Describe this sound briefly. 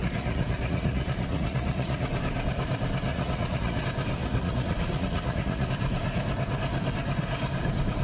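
Diesel locomotive engine running under power on a moving train, a steady rapid pulsing from close by on the locomotive itself.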